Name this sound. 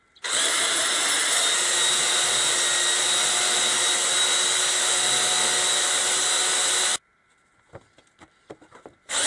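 belt sander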